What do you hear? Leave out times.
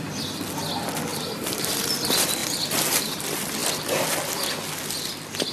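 Small birds chirping on and off, over scattered clicks and rustling and a steady low hum.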